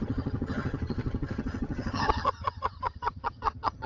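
ATV engine running with a steady low pulse. About halfway through the engine fades back, and a quick series of short, falling squeaky chirps, speeding up, takes over to the end.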